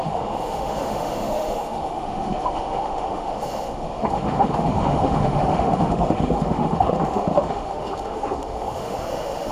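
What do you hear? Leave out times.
Scuba diver breathing through a regulator underwater.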